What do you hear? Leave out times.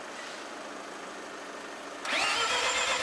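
Mazda RX-7 FC's 13B rotary engine turning over on the starter.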